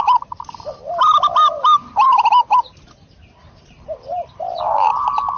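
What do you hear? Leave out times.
Zebra dove (perkutut) cooing.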